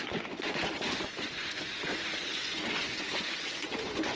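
Gravel bike rolling slowly over a rocky trail: tyres crunching on grit and rock, with many irregular clicks and rattles from the bike.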